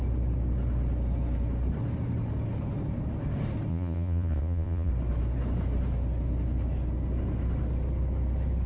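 Volvo B7TL double-decker bus's diesel engine droning as the bus drives, heard from inside the lower-deck saloon. The low engine note changes about two seconds in and settles back about two seconds later.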